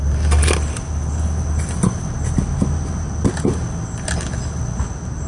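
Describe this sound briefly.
A big hammer striking a steel driver to drive wheel studs into a GM 14-bolt full-floating rear hub and brake drum.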